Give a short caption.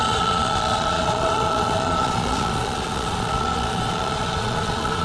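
Steady hum of powered-up shop machinery.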